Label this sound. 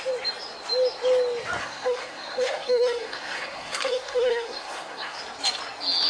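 dove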